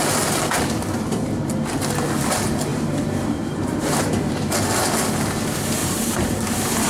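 Steady low machine hum with a few short rustles and clicks scattered through it, as of goods or plastic being handled at a freezer.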